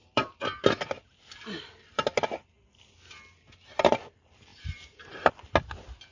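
Steel spade digging into turf and soil: irregular chops and scrapes of the blade, some with sharp clinks.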